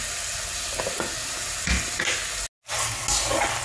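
Chicken pieces sizzling in hot oil in an aluminium pressure cooker, a steady frying hiss, sautéing until the meat turns white. After a brief dropout about two and a half seconds in, a metal spatula clicks and scrapes against the pot as the chicken is stirred.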